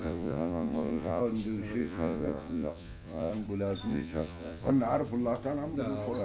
An old man who can write asks for help.
Saint-Gilles, Belgium, 14 December 2011